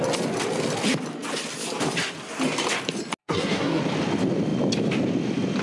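Handheld camera moving about in a dust cloud: a dense rumbling noise with many knocks and rustles from the camera being jostled, cutting out completely for an instant about three seconds in.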